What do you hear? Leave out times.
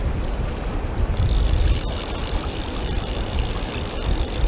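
Fast-flowing river running over stones in a steady rush, with wind rumbling on the microphone in gusts.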